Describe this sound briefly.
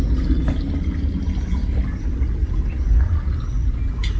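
A steady low rumble with faint, scattered ticks above it.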